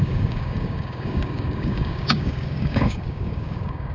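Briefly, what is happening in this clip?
Boat motor running steadily under way, with wind on the microphone.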